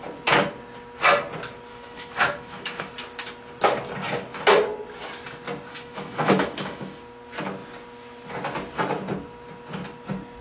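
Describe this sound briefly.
Irregular plastic clicks, knocks and rattles as a microwave's door-latch switch assembly is pushed into the metal frame until its catch snaps in place, and its wire connectors are handled.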